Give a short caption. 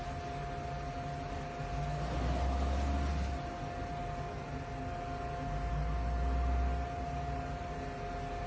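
Pilot boat's engine running steadily as it holds alongside a ship's hull.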